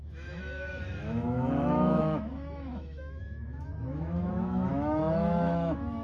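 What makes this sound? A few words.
cattle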